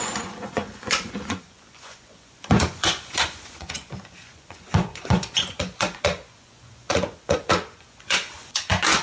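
A blender motor winding down, its sound fading over about two seconds. Then a run of sharp plastic clicks and knocks as the blender pitcher is lifted off its base and its lid unlatched and pulled off.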